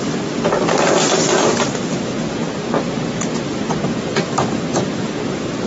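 Light clicks and taps of small plastic toy figures being set down and moved against a plastic playhouse, with a brief rustling scrape about a second in. A short high voice sound comes at the very start.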